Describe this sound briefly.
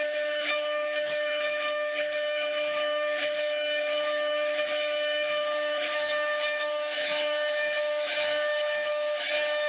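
CNC router spindle whining steadily as its bit carves a relief pattern into a wooden panel, with short irregular ticks from the bit cutting through the wood.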